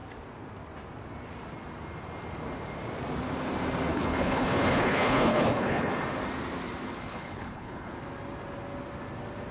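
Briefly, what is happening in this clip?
City road traffic running steadily.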